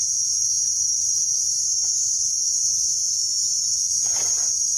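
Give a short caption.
Steady, high-pitched drone of a forest insect chorus, unbroken throughout, with a couple of faint rustles of leaf litter being handled.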